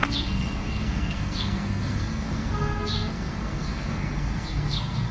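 Small birds chirping, short high chirps that dip in pitch, repeating about once a second over a steady low outdoor rumble.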